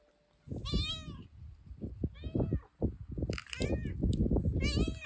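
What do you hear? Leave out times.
Stray domestic cat meowing over and over: about six short meows, each rising and falling in pitch.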